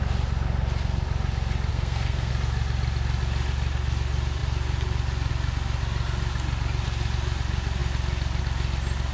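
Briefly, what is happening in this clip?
Small vintage farm tractor engine running steadily under load while skidding cedar logs.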